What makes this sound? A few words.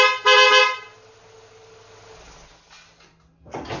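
car horn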